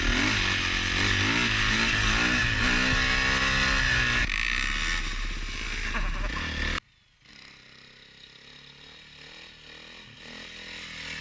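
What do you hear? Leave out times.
Honda CRF450R four-stroke single-cylinder dirt bike engine revving hard and accelerating, with its pitch climbing repeatedly as it pulls through the gears.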